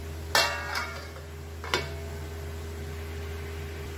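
A steel plate set down as a lid on a metal kadai of gravy: one sharp metallic clank about half a second in that rings briefly, then a lighter clink near two seconds in. A steady low hum runs underneath.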